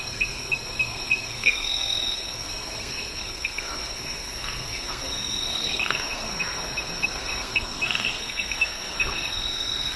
Yuchi Township, Nantou County - Firefly habitat area
Dogs barking, Frogs chirping, Firefly habitat area
Puli Township, 華龍巷, 29 April 2015